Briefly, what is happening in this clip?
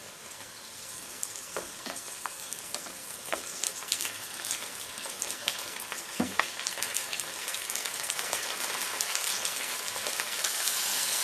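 Raw beef pieces frying in hot oil with browned onions in a nonstick wok.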